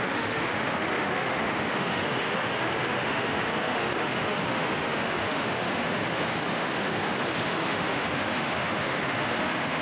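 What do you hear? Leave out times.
A swollen, flooded river rushing over rocks: a steady, even rush of floodwater.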